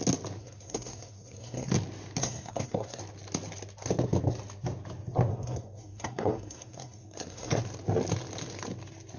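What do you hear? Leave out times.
Plastic courier mailer bag being slit open with a snap-off utility knife and torn and peeled back by hand: irregular crinkling and tearing of thin plastic with small clicks and scrapes.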